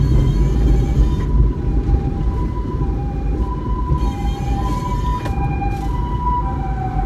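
Japanese ambulance siren sounding its two-tone hi-lo "pee-poh" pattern, a higher and a lower tone alternating about once a second, starting faint and growing stronger. It is heard from inside a vehicle's cab over the steady low rumble of the engine and road.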